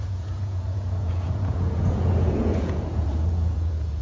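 A flexible plastic spreader dragged slowly across wet silicone glue on a leather seat cushion, a soft smearing scrape that swells around the middle, over a steady low hum.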